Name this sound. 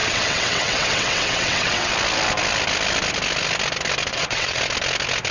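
aircraft engine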